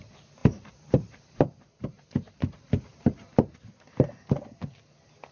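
A wooden spoon stirring stiff tapioca-flour dough in a bowl, knocking in a steady rhythm of about two to three strokes a second. The knocking stops about five seconds in.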